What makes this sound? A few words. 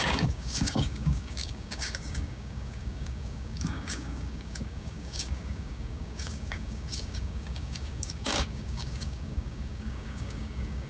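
packaging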